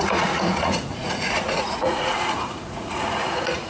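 Handling noise: several light knocks and clicks with rubbing in between, in the manner of plates or the camera being handled.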